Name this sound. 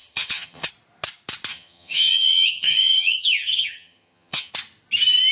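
songbird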